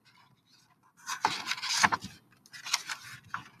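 A page of a picture book being turned by hand: after about a second of quiet, a couple of seconds of paper rustling and scraping.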